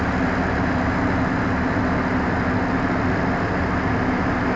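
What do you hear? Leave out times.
Opico 555 XL mobile grain dryer running while drying wet grain at 27% moisture: a steady mechanical noise with a constant hum.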